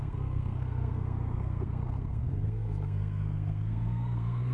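Yamaha MT-09 SP's 847 cc inline three-cylinder engine under way, running steadily, then climbing through the revs from about halfway in as the bike accelerates.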